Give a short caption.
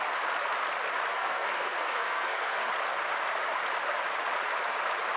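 Small rocky stream running over stones and little cascades: a steady, even rush of water.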